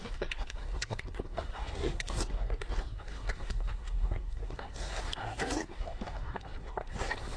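Close-miked wet chewing and lip-smacking on fatty roasted pork belly, with many sharp sticky clicks as plastic-gloved hands pull the greasy meat apart, over a steady low hum.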